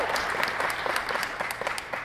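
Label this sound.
audience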